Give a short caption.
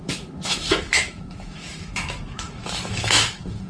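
Light clicks, taps and rustles of hands working a tape measure along a steel tube held in a bench vise.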